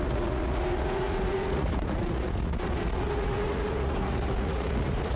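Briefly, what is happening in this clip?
600 cc race sport bike's engine pulling hard through the gears.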